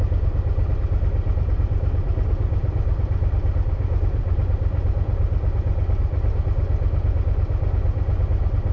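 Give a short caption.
Steady wind rumble and road noise from a moving bicycle.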